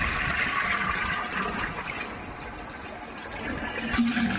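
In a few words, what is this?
water pouring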